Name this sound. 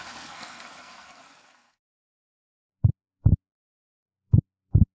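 water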